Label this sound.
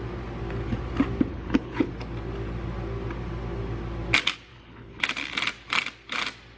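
metal parts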